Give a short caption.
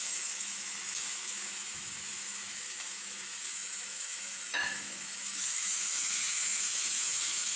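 Tomato chunks, onions and garlic sizzling in hot butter in a non-stick kadai while being stirred with a spatula.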